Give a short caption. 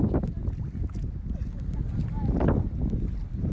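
Wind buffeting a phone's microphone: a loud, gusting rumble that rises and falls irregularly throughout.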